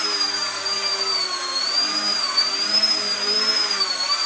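Battery-electric motor and propeller of a small indoor 3D RC airplane hovering, a steady whine whose pitch rises and falls slowly.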